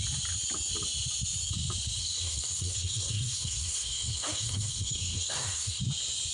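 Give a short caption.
Steady high-pitched insect chorus buzzing.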